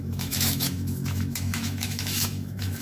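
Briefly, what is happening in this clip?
Small kitchen handling sounds: a tea bag's wrapper being torn open and crinkled over a glass mug, with light clicks of dishware on a cloth-covered counter.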